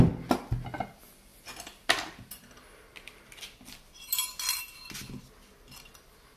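Metal handling clatter of a small brass-and-steel lock and an aluminium parts tray: a sharp knock just after the start, a few lighter clicks, then a ringing metallic clink about four seconds in as the tray is set down, followed by faint small clicks.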